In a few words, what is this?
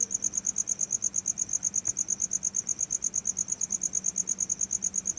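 insect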